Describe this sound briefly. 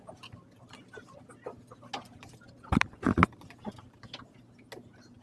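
Handling noise: scattered rustles and small knocks.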